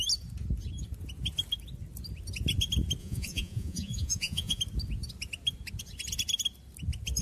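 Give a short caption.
European goldfinch singing.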